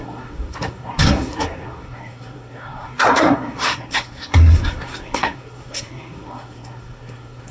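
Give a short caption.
Irregular knocks and clatter of plastic bottles and cleaning items being picked up and set down on a bathroom vanity and wire shelf while cleaning, over a low steady hum.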